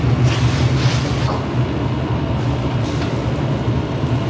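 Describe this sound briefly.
Cooking in a Chinese wok: food sizzling, with a ladle clanking and scraping against the wok in scattered knocks. A steady low hum runs underneath.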